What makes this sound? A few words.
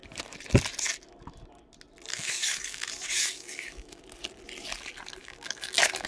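card pack wrapper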